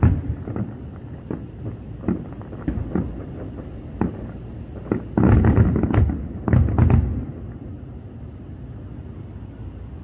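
Aerial fireworks bursting in a string of sharp booms. The booms come thickest and loudest a little past halfway, then thin out to a quieter stretch near the end.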